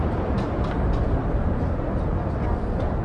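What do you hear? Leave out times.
Outdoor ambience of indistinct voices over a steady low rumble.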